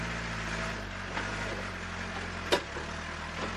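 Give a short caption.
Huina remote-control toy excavator crawling up a ramp on its tracks: a steady low electric motor hum that swells slightly in pitch, with a few sharp clicks along the way.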